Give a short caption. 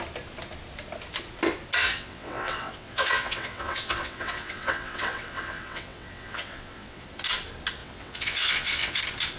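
Socket ratchet clicking as the bolts holding down a TH400 transmission's valve body are run in, with scattered metallic clicks and knocks of the socket and extension on the bolts.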